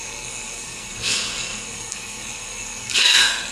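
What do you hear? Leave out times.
A woman crying and sniffing.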